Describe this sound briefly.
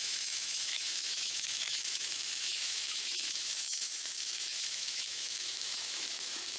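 A steak sizzling as it sears on a hot stone over campfire embers.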